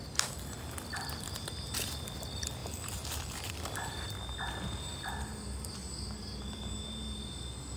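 Night-time tropical forest ambience: a steady, faint, high chirring of night insects, with a few soft brief rustles.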